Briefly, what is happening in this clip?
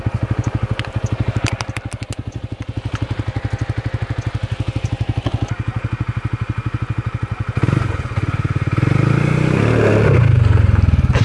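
Kymco MXU quad bike engine idling with a steady, rapid pulse.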